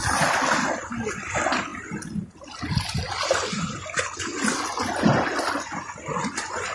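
Sea waves washing and splashing against the rocks of the shoreline, swelling and falling back in surges.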